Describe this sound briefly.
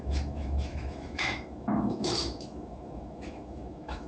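Sparse light clicks and taps of small pieces of a miniature house kit being handled and pushed into its roof.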